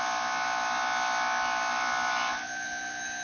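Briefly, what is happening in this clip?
Jooltool sharpening system's motor running with a steady high whine.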